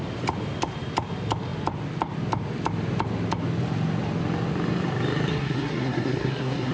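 Cleaver chopping crackling-skinned roast pork on a thick wooden chopping block: quick, even strokes about three a second, a pause of a few seconds, then a few more strokes near the end, over a steady low background rumble.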